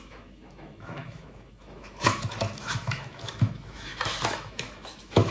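Small cardboard charger box being opened by hand: faint clicks at first, then from about two seconds in busy rustling and scraping of the cardboard and paper, with a few louder scrapes, the loudest near the end.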